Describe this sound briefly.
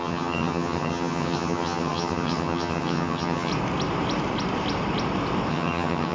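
Steady outdoor background noise with birds calling.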